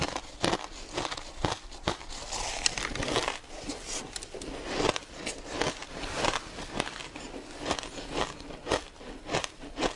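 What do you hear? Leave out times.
Close-miked crunching of refrozen shaved ice mixed with buckwheat as a mouthful is bitten off and chewed. It makes a dense, irregular run of sharp crackling crunches throughout.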